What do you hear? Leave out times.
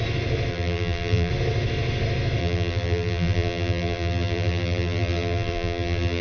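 New Holland T6030 tractor's diesel engine running steadily under load, heard from inside the cab as it pulls a rock picker: a steady low drone.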